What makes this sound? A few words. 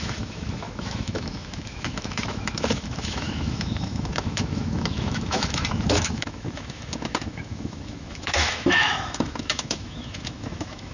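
batoning wood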